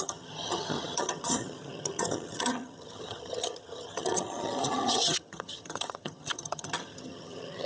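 Scattered clicks, taps and rustles of small objects and a phone being handled on a tabletop, with a louder rustle about five seconds in that cuts off sharply. A faint steady low hum runs underneath.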